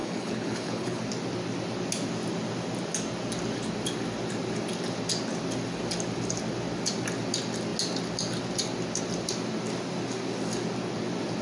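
A child chewing garlic butter shrimp with her mouth close to the microphone, with small wet clicks and smacks scattered through, most of them in the second half. A steady low hum runs underneath.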